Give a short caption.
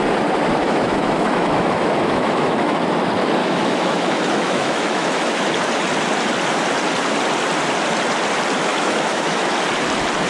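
A shallow river running fast over a stony riffle: a steady rush of water.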